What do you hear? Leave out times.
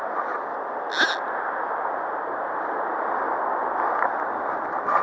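Steady rush of a shallow river running over stones and pebbles.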